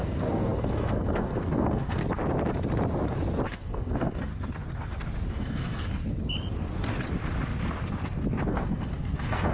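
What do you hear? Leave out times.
Downhill mountain bike descending a dirt and gravel track at speed, heard from a helmet camera: a steady rush of wind on the microphone, with tyres and bike parts rattling over rocks and bumps.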